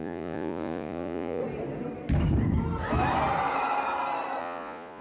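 A hollow concrete block struck and broken with a bare hand: one sharp, heavy crack about two and a half seconds in. The crowd chatters before it and breaks into shouts and cheers right after.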